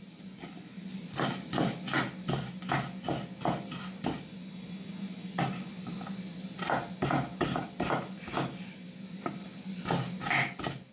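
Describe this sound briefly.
Large kitchen knife chopping a white onion on a wooden cutting board: sharp knocks of the blade hitting the board in quick runs of strokes, broken by short pauses as the onion is gathered and turned.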